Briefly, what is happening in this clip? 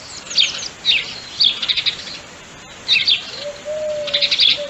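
Woodland birdsong from several birds: a busy stream of quick, high chirps and trills.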